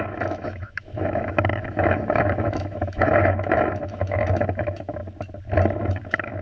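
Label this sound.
paintball gun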